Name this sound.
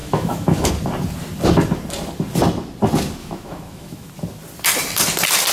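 footsteps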